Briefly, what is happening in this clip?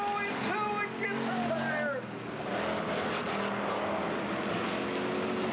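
Race car engines running at speed around a short oval track, loud and continuous, their pitch rising and falling as the cars accelerate down the straights and lift into the turns.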